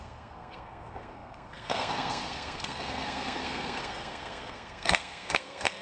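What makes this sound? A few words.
airsoft gun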